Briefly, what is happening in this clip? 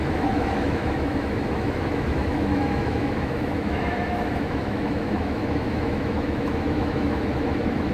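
Diesel truck engines running with a steady, unchanging drone and rumble inside a ferry's enclosed vehicle deck.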